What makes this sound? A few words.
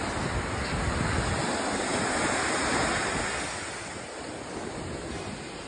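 ocean surf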